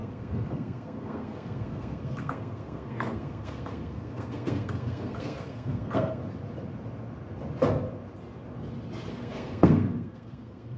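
Bowling alley lane sounds: a steady low rumble of balls rolling and lane machinery, broken by sharp crashes and clacks of pins and balls, the loudest about seven and a half and nine and a half seconds in. Near the end a heavy thud comes as a bowling ball is released onto the lane.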